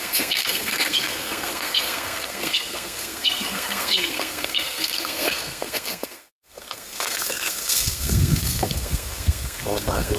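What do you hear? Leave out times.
Low, indistinct voices of onlookers under outdoor ambience, with scattered short high chirps and small clicks.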